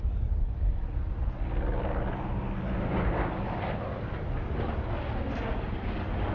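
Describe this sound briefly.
Twin Pratt & Whitney R-2800 radial engines of a Grumman F7F Tigercat heard from inside the cockpit in flight: a loud, steady drone with a slow pulsing beat.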